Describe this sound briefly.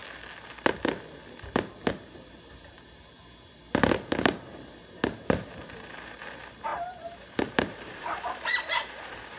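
Aerial fireworks shells bursting overhead.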